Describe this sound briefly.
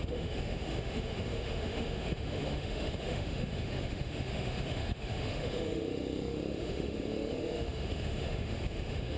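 KTM 690 SMC's single-cylinder engine riding at speed over a steady rush of wind and road noise.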